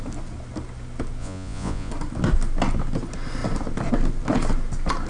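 Irregular light clicks and taps of plastic Rubik's Magic tiles and string being handled on a tabletop, busier from about two seconds in.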